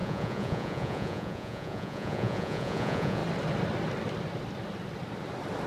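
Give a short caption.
Torrential thunderstorm rain pouring hard on the car, heard from inside the cabin, as a steady noise that swells and eases a few times.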